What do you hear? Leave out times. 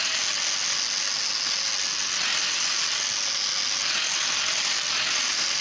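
Angle grinder running steadily with its disc on a wooden hammer handle, its motor tone wavering as the load changes.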